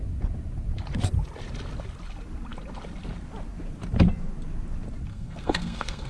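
Water slapping and splashing as a hooked bass thrashes at the surface beside a small boat, several sharp splashes with the loudest about halfway through, over a steady low rumble of water against the hull.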